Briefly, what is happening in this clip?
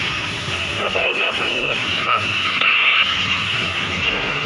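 Steady background noise of a busy construction site.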